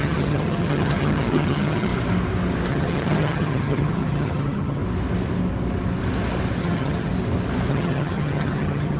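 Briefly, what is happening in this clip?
Steady low engine drone of a Japan Coast Guard patrol ship passing close by, over wind and water noise.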